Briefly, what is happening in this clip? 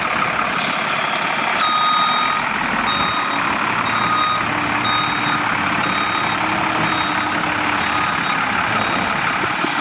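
A 2000 Freightliner FL70 refuse truck's Cummins ISC 8.3 L inline-six diesel running.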